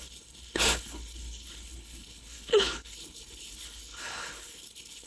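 A few short breathy sounds from a person close to the phone's microphone: one about a second in, a sharper one near three seconds, and a softer one after four seconds, with a faint click near the end.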